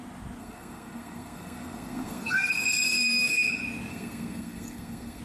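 EF64 1000-series electric locomotive sounding its horn in one loud blast of about a second and a half, starting about two and a half seconds in. Under it runs the steady rumble of the locomotive and its container freight train passing at close range.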